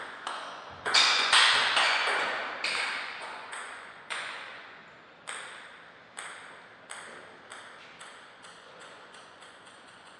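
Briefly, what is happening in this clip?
Table tennis ball clicking off the table and the players' bats.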